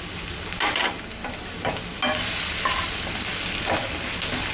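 Onions, peanuts and spices sizzling in oil in a nonstick kadai, stirred with a wooden spatula that knocks against the pan about a second in and again just after two seconds. After the second knock the sizzle is louder.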